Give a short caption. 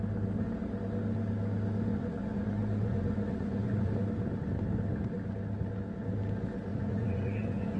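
Small tanker's diesel engine running under way, a steady deep drone whose lowest hum swells and drops unevenly.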